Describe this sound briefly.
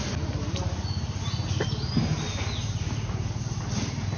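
A small engine running steadily with a low, fast-pulsing hum.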